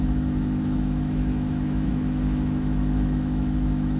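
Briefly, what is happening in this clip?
A steady low hum holding several fixed low pitches over a faint rumble, unchanging throughout.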